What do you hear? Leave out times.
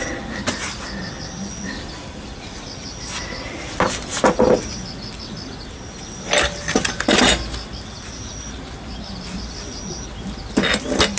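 Scattered metallic clinks and knocks from scooter engine parts and hand tools being handled on a concrete floor during disassembly.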